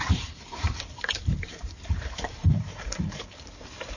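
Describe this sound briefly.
Gloved hands massaging a wet spice marinade into a raw whole chicken: irregular squelches and soft smacks of wet skin, with rubbing of the plastic glove.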